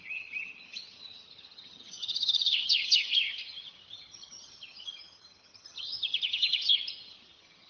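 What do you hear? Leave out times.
A small bird singing.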